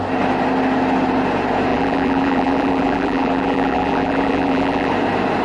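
Tractor-driven wheat thresher running steadily under load, a loud drone with a constant hum. The sound cuts out for a moment near the end.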